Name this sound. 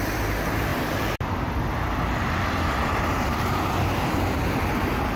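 traffic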